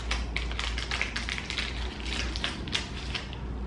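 Snack packaging crinkling and rustling in the hands as a giant Pocky stick is handled: a run of quick, irregular small crackles and ticks.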